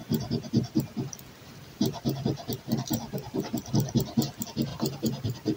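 A coin scratching the coating off a scratch-off lottery ticket in quick strokes, about five a second, with a short pause about a second in.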